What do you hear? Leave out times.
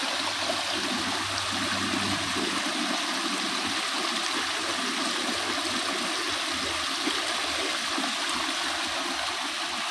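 Water falling and running over rocks in a landscaped garden waterfall, a steady rush.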